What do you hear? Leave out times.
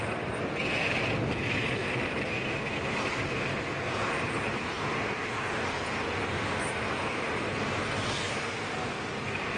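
Steady road traffic noise from a car driving along: an even rush of engine and tyre noise with surrounding traffic.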